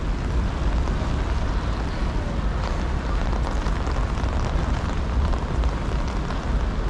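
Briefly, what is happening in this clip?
Wind buffeting an action camera's microphone.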